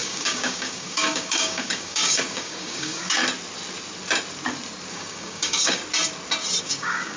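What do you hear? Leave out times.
Metal spatula stirring and scraping through mint leaves and tomato masala frying in oil in a pressure cooker, over a steady sizzle.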